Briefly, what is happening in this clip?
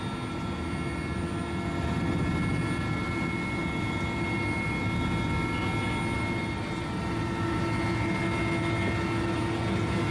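Helicopter cabin noise: the engine and rotors drone steadily, with several steady whining tones over the drone.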